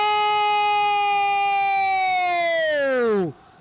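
A man's long, drawn-out shout held on one high pitch for about three seconds, sliding down as it ends: a commentator's goal call.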